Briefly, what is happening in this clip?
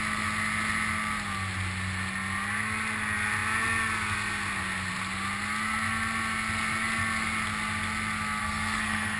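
Snowmobile engine running steadily under load through powder, its pitch wavering up and down with the throttle.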